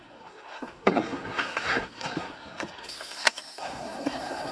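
Clicks of a pickup truck's door latch and a thump as the door shuts, then small clicks at the ignition; about three and a half seconds in, the Chevrolet pickup's engine starts and runs steadily.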